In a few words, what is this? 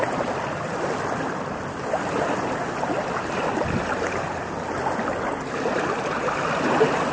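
ocean waves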